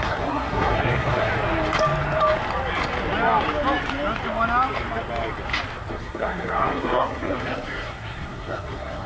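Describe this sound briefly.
Distant voices of softball players chattering across the field.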